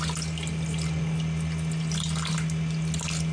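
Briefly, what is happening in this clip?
Water sloshing and splashing in a plastic basin as a crab is scrubbed clean with a toothbrush, in irregular bursts, under a steady low hum.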